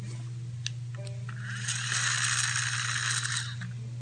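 Wind-up toy truck's spring motor whirring for about two seconds, starting about one and a half seconds in, over a steady low hum.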